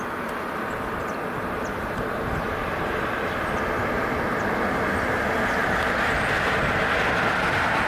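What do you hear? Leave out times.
A road vehicle passing on the highway.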